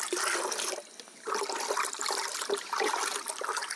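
Liquid poured from a plastic mug into a bucket of water, then stirred hard with a metal rod, sloshing and splashing as a pesticide spray is mixed.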